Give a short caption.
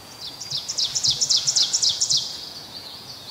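A songbird singing.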